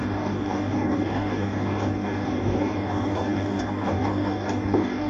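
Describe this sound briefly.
Arçelik front-loading washing machine in the wash phase, its drum turning laundry through soapy water: a steady motor hum with water swishing and small irregular knocks.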